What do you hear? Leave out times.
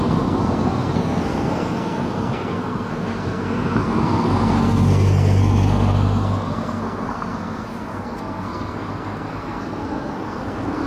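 Road traffic: several cars driving past one after another, each swelling and fading away.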